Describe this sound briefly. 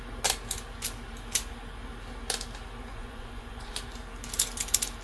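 Precision screwdriver turning small screws into a plastic drone shell: scattered light clicks and ticks at irregular intervals, with a faint steady hum underneath.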